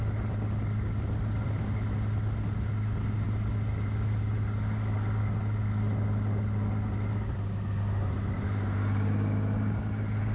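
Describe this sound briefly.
John Deere 3140 tractor's six-cylinder diesel engine running steadily on the road while pulling a trailer.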